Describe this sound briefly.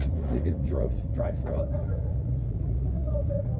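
Indistinct talking over a steady low rumble.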